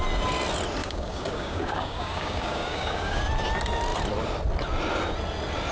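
Bosch electric-bike mid-drive motor whining under Turbo assist on a steep climb, its pitch rising slowly, with a few sharp clicks from the bike over rough ground.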